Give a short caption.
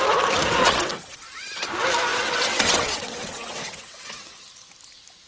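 Traxxas TRX4 RC crawler's brushless motor and gear drivetrain whining under throttle.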